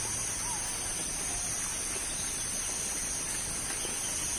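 Steady high-pitched drone of forest insects: two constant shrill tones held without a break.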